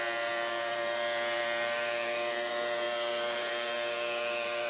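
DeWalt benchtop thickness planer running, a steady, even motor hum that stays low and unchanging.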